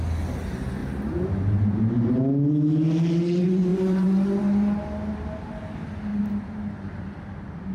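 A passing motor vehicle's engine accelerating, its pitch climbing steadily for a few seconds and then holding level. It is loudest in the middle and eases off toward the end, over a low traffic rumble.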